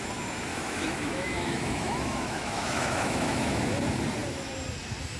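Small waves washing onto a sandy beach over a steady low rumble, with faint distant voices; the wash swells louder about three seconds in.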